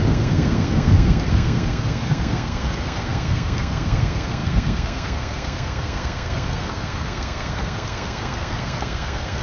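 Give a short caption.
Steady rain with low rolls of thunder.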